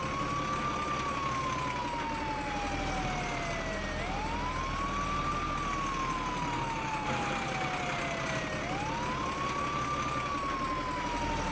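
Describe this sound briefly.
Wailing siren.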